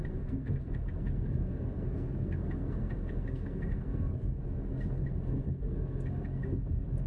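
Car driving at speed, heard from inside the cabin: a steady rumble of engine and road noise, with faint light ticks over it.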